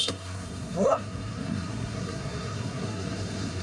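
Dumper truck engine running, a steady low rumble heard from inside the cab.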